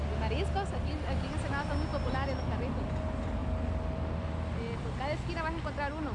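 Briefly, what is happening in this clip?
Street traffic: a motor vehicle's engine running close by, its pitch rising slowly as it pulls away, over a steady low rumble, with voices in the background.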